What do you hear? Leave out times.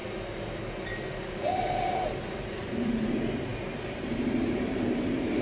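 CNC metal spinning machine forming a sheet-metal reflector: the spindle turning the disc while the forming roller presses it into shape, a loud steady mechanical noise with shifting tones.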